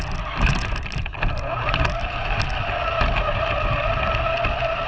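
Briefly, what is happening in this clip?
Large battery-powered RC 4x4 truck's motor and gears whining steadily under throttle, picked up by a camera riding on the truck, over a low rumble from the chassis.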